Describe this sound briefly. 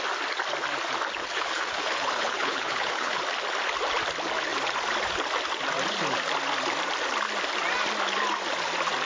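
Shallow spring-fed brook running steadily and splashing over pebbles and around a boulder.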